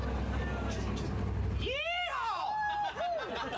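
A motor vehicle rumbling deep and loud for about two seconds, then dropping away. It is followed by a voice sliding up and down in pitch in several long arching wails.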